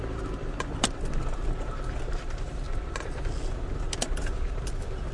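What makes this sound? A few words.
car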